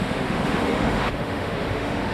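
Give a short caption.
Boeing CH-47 Chinook tandem-rotor helicopter flying low overhead.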